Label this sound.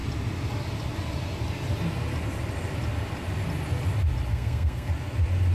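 car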